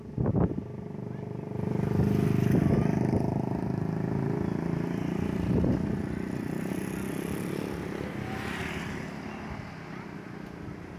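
A motorcycle engine runs steadily with a low hum. It grows louder about one and a half seconds in and then slowly fades.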